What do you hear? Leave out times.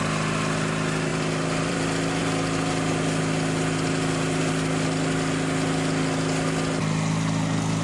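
Sears GT18 garden tractor's 18 hp Briggs & Stratton horizontal twin engine running steadily while the tractor drives with its shaft-driven snowblower.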